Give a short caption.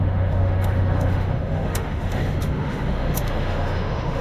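A steady low motor drone, with a few sharp light clicks as plastic clips and an electrical connector are pushed home.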